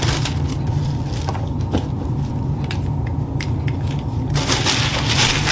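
Paper rustling as a tissue sewing-pattern piece and tracing paper are shifted on a cutting mat: a few faint taps first, then about four and a half seconds in a loud stretch of rustling.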